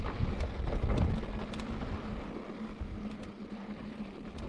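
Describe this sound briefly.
Wind buffeting the microphone while riding along a rough trail, with steady rolling noise and frequent small knocks and rattles.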